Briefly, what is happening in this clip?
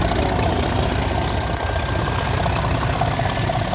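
Diesel locomotive's engine running with a deep, steady drone and a thin whine above it as the train passes and draws away.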